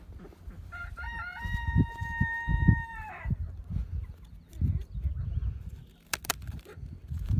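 A chicken gives one long, steady call of about two seconds that steps up in pitch at the start and drops away at the end. Near the end come two sharp snips about a second apart, as scissors cut through a hen's wing flight feathers.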